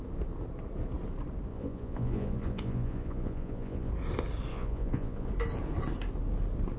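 Close-miked chewing of a bite of bakso meatball, with a few light clinks of a metal fork in the ceramic soup bowl a little after halfway, over a steady low hum.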